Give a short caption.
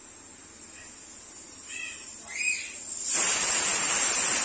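Stovetop pressure cooker whistling.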